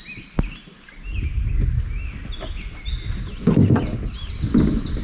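Several songbirds singing from the forest: many short, high whistled notes and glides. From about a second in, a low rumble runs underneath, and two dull low thumps come in the second half, the first the loudest sound.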